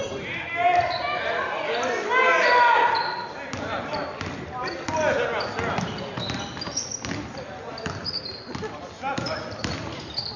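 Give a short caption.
Basketball bouncing on a hardwood gym floor and sneakers squeaking as players run.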